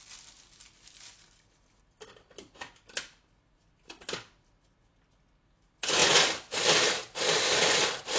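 Small food processor pulsed five times in quick succession from about five and a half seconds in, its motor running about a second each time as it chops garlic, onion, parmesan, fennel seeds and fresh herbs into a paste. Before that, a few light knocks and rustles of the bowl and lid being handled.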